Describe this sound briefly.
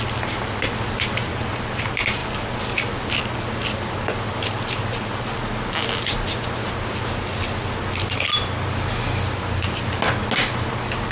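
Hands handling a homemade oil filter strap wrench: scattered clicks, taps and rustles of a rubber water-hose strap and its bolted metal bracket against a metal oil filter canister.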